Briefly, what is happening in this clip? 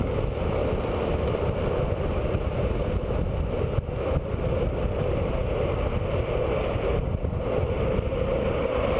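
Longboard's 69 mm 78a urethane wheels rolling fast over asphalt on a downhill run, with wind on the microphone: a steady low rumble, broken by a few brief clicks.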